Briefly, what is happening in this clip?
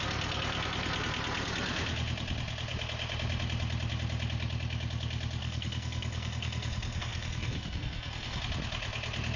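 Zen-Noh ZB6000 compact tractor's engine running steadily.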